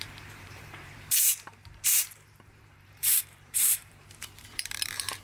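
Aerosol can of McLube silicone dry lubricant sprayed onto masthead sheaves in short hissing bursts: four strong squirts in quick succession, then a fainter one.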